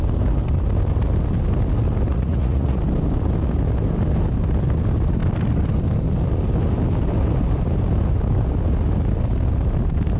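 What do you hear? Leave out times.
Motorcycle riding at a steady speed: a steady low engine note under loud wind rushing on the microphone.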